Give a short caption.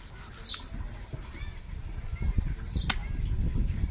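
Crows cawing now and then around a fish-cutting stall.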